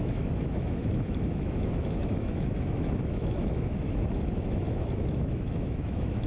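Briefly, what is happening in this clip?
Motor scooter being ridden, heard from the rider's camera: a steady rush of engine and road noise.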